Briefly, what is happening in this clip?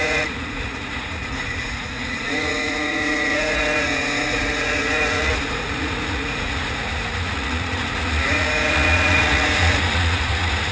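A racing motor bicycle's small engine revving hard under the rider.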